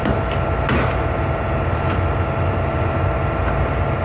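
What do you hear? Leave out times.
Plastic pry tool working at a plastic interior cover on the inside of a car door.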